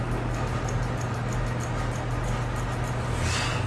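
Grooming shears snipping the hair on a dog's muzzle: quick, light, repeated snips over a steady low room hum, with a brief rustle of hair about three and a half seconds in.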